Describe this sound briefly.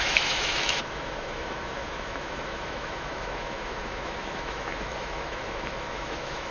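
Battered gabin crackers frying in hot oil in a pan.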